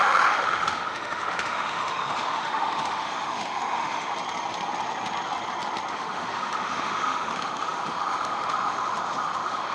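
Bachmann Class 37 model locomotive's Coastal DCC sound decoder playing a Class 37 diesel engine sound through its EM1 speaker, loudest at first and dropping about half a second in as the loco moves away under the bridge, then running steadily. Small wagon wheels tick on the model track throughout.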